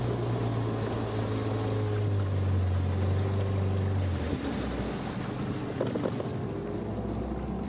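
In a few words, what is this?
outboard motor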